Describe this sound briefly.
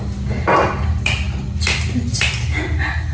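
A handful of light knocks and taps from a plastic cooking-oil bottle being handled and set down on a kitchen counter.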